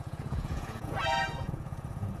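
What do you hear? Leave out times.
Small commuter motorcycle running steadily as it rides toward the listener.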